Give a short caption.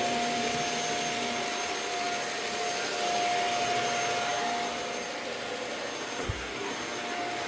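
Shark Rocket Apex stick vacuum with a self-cleaning brush roll head running steadily, with no rattle or unusual noise.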